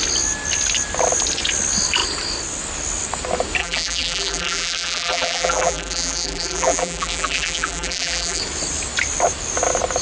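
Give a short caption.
Insects chirping in a steady run of short, evenly repeated high-pitched pulses, with now and then a splash and slosh of shallow stream water as hands search the streambed for water snails.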